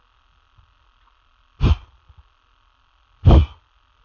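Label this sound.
breath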